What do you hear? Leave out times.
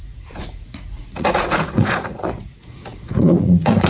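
A carbon fiber link watch band and watch clattering and knocking against a desk as they are handled, turned over and set down.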